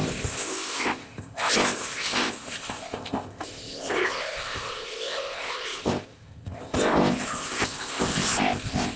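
Traxxas X-Maxx electric RC monster truck driving over gravel: motor whine and tyre noise, the whine falling then rising around the middle. The sound breaks off abruptly a few times.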